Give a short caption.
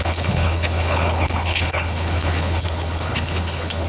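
Light, irregular clicks and jingling, like metal hardware or keys, while walking on a paved road, over a steady low rumble.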